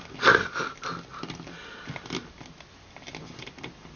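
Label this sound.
breath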